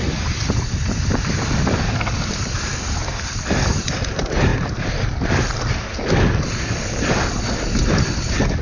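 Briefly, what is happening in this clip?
A mountain bike running down a rough dirt trail, wind rushing over the camera's microphone and the bike rattling over the ground in a steady rumble, with a few brief pitched sounds over it.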